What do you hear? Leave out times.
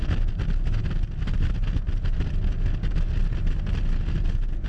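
Car at speed, heard through a camera mounted on the outside of the body: a loud, steady low rumble of wind buffeting the microphone mixed with engine and road noise.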